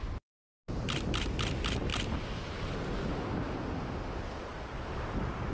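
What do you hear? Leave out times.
Ocean swell breaking and washing against breakwater boulders, with wind buffeting the microphone.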